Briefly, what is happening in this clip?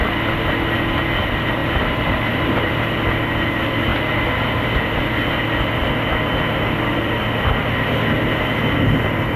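Boat engine running steadily under way.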